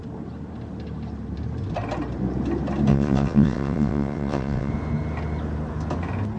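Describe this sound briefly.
Boat's outboard motor running, pushing the hull up onto the trailer.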